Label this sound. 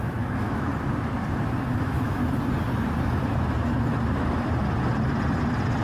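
traffic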